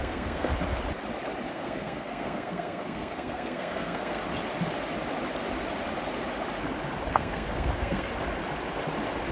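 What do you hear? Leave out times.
Shallow river rushing and burbling over stones: a steady wash of running water.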